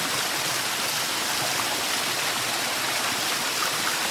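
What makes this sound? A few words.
water stream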